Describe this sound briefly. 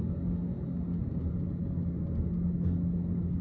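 Gornergrat electric rack-railway train running, heard from inside the carriage: a steady low rumble with a constant motor hum.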